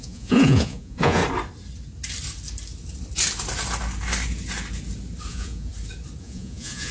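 Broken crackers shaken out of their plastic bag and scattered by hand over a casserole dish: two short, louder crinkles of the bag in the first second and a half, then faint rustling and light patter of crumbs.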